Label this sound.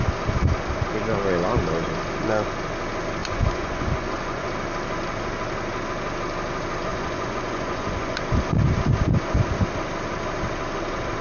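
rumble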